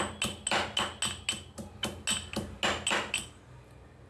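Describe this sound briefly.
Metal pestle pounding garlic in a small steel mortar.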